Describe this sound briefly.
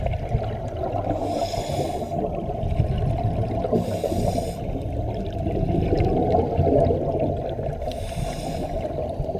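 Scuba diver breathing through a regulator underwater.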